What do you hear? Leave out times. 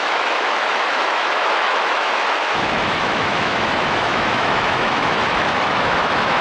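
Steady rain and wind, an even hiss with no gusts or drops standing out.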